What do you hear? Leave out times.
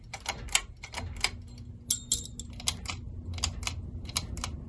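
Quorum Pinwheel ceiling fan running with a low rumble, under a quick, irregular run of sharp clicks and ticks.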